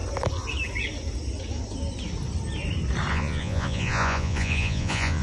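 Outdoor park ambience: scattered faint bird chirps over a steady low rumble of wind, with one sharp click about half a second in.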